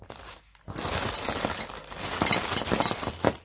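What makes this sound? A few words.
plastic bag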